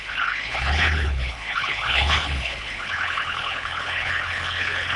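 Mahindra Thar CRDe's four-cylinder common-rail diesel engine, heard through the open bonnet, revved in two short blips and then settling to a steady idle.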